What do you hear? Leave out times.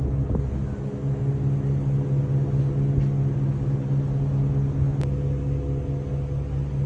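Fireboat's diesel engines running with a steady low drone while the boat is underway.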